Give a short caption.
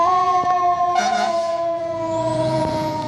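Fire engine siren sounding on a code 3 emergency run, a steady tone that slowly falls in pitch as the truck pulls away.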